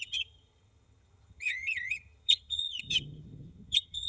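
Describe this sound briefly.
Oriental magpie-robin (kacer) singing loudly.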